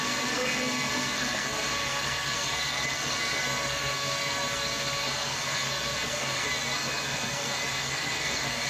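Double-decker bus idling, a steady low engine hum with a faint even whine above it.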